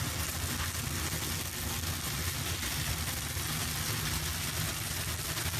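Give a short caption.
Cucumber slices, egg and meatballs sizzling as they stir-fry in a nonstick wok, a steady hiss of frying. A spatula stirs through them.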